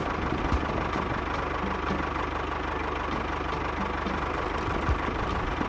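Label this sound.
toy tractor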